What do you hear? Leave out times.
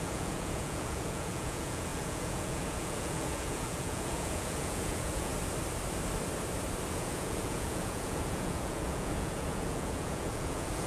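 Sea waves breaking and washing on a rocky shore: a steady rushing noise with no separate events.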